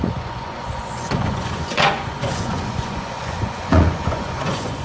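Rear-loader garbage truck's engine running steadily with a faint steady whine. Two loud bangs, about two seconds apart, as a garbage cart is knocked against the rear hopper to empty it.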